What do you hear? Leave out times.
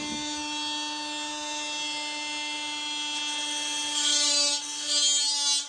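Oscillating multi-tool cutting off toilet shims.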